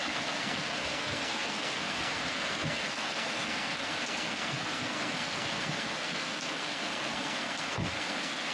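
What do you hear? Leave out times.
Steady rain hiss.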